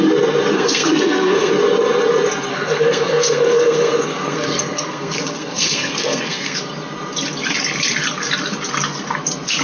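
Tap water running into a sink, with irregular splashes as the face is rinsed by hand.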